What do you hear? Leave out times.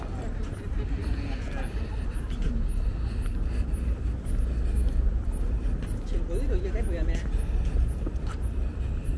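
Outdoor city street ambience at walking pace: a steady low rumble of traffic.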